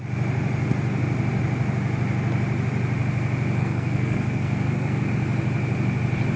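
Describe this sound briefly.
A steady, unchanging engine drone, low-pitched with a faint high whine over it, starting after a brief dropout.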